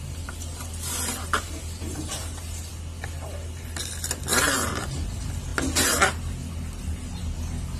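Kitchen knife slicing lengthwise through crisp vegetable stalks on a plastic cutting board, in a few short scraping strokes, the longest about halfway through, over a steady low hum.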